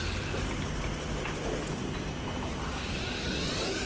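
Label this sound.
coil winding machine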